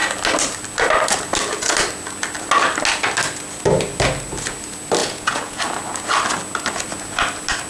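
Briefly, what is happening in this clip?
Plastic blister packaging and card backing of a headlamp being handled and pried open: a run of clicks and crackles.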